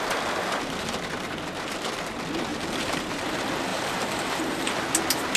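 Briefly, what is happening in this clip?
Heavy rain beating on a car's roof and windows, heard from inside the car as a steady hiss and patter.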